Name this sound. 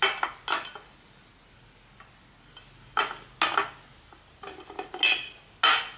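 plastic toys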